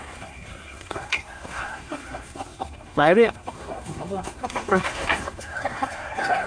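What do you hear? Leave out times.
Gamecocks clucking in their coop.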